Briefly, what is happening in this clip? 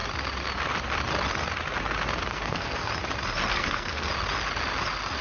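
Steady road and wind noise of a vehicle driving along a paved road, heard from the moving vehicle, with a thin high whine that rises slowly in pitch.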